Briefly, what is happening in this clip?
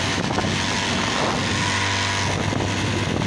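Motorcycle engine running at a steady cruise while riding, heard from the bike.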